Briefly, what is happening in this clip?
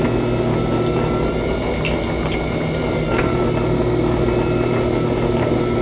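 Electric pottery wheel running with a steady hum and a faint wavering whine, while wet clay and slurry swish under the hands as the clay is centered and coned up.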